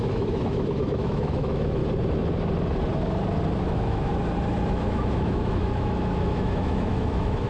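Sodikart rental kart engine heard onboard, running hard at speed. The pitch dips slightly, then rises from about three seconds in as the kart accelerates, and holds steady.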